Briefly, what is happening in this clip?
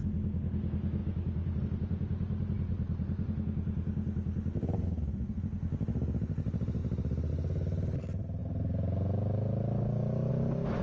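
Kawasaki sport motorcycle engine running steadily at low revs.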